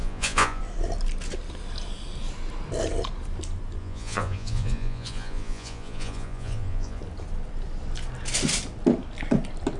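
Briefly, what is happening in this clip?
Wet mouth sounds of people eating steamed chicken momos.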